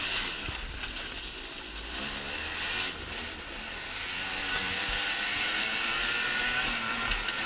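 Dirt bike engine running while riding, its pitch rising and falling with the throttle, over a steady rush of wind noise.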